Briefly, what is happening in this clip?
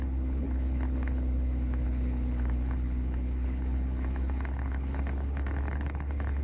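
Car engine running steadily, heard from inside the cabin while driving on a snow-covered road, with scattered crackling ticks from the tyres on packed snow.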